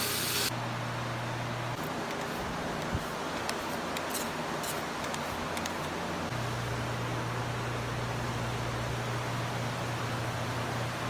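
Carpet-cleaning extraction wand hissing over a sheepskin rug, cutting off suddenly about half a second in. It gives way to the steady hum of drying blowers and air movers, with a knock about three seconds in and a few light ticks.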